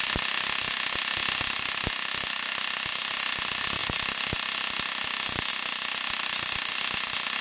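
Large Tesla coil sparking: a steady high-pitched hiss with sharp snaps at irregular moments as its streamers discharge into the air.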